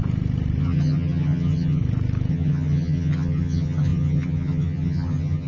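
Low engine rumble idling with a fast, even pulse, growing slightly fainter toward the end, with a few faint ticks over it.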